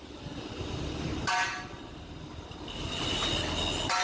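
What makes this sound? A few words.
vehicle horn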